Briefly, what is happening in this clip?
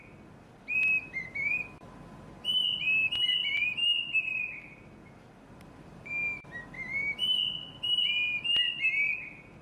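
Kedasih cuckoo (Cacomantis) calling.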